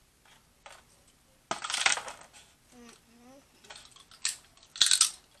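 Close-up eating and handling noise from a seafood boil over aluminium foil trays: two loud crackling bursts, about two seconds and five seconds in, with a brief faint hum between them.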